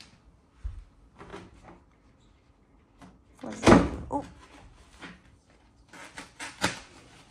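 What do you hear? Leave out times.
Unpacking sounds as foam protective wrap is cut and pulled off a folding e-bike's frame: irregular snips, rustles, clicks and knocks.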